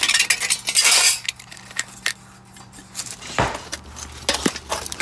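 Aviation snips cutting through a galvanized steel pipe reducer: a fast run of metallic snipping clicks for about the first second. Then quieter, with a few separate metal knocks and clinks as the pipe is handled.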